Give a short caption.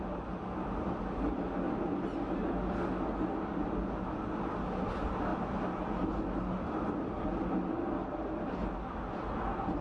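Penang Hill Railway funicular car running on its rails, heard from inside the car: a steady rumble with a low hum and a few faint clicks.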